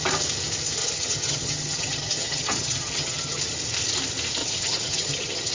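Chopped onion, garlic, ginger and green chilli sizzling in hot oil in an iron kadhai, stirred with a wooden spatula that scrapes and taps the pan a few times. This is the quick stir-fry of the onion, which is kept crunchy.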